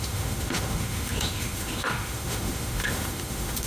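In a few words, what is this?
charcoal fire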